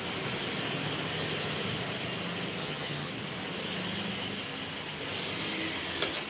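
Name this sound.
rumble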